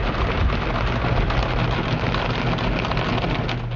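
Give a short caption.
Ryko SoftGloss XS 2.0 automatic car wash spraying water and scrubbing the vehicle's doors with its cloth brushes, heard from inside the cabin as a dense, rain-like spatter on the body and glass.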